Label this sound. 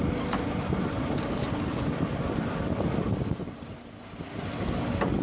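boat engine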